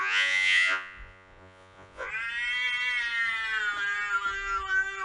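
A domestic cat meowing twice in long, drawn-out calls: the first rises in pitch and breaks off about a second in, and the second, starting about two seconds in, is held for about three seconds and slowly falls.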